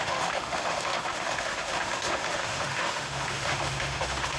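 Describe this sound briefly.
MudMixer portable auger concrete mixer switched on and running steadily, its motor and auger churning gritty concrete mix as it feeds out of the discharge chute.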